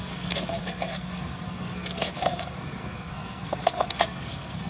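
Chef's knife slicing rested grilled steaks on a cutting board: three short runs of quick scraping cuts and taps against the board, over a steady low hum.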